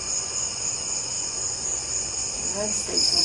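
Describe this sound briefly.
Night insects trilling.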